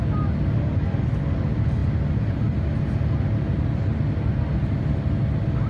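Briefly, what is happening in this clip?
Steady cabin noise inside a Boeing 787-8 climbing after takeoff.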